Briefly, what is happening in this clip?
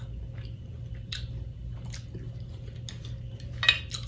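A person chewing food, with irregular short clicks and smacks over a low steady hum.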